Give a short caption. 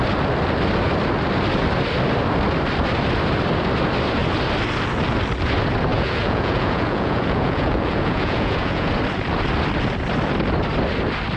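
Wind buffeting the microphone of a moving motorbike: a steady, loud rush with heavy low rumble.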